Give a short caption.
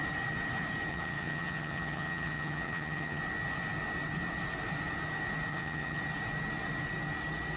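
A hair dryer running steadily: an even rush of air with a thin, steady high whine.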